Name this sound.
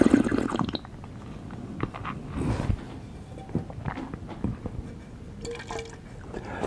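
wine tasting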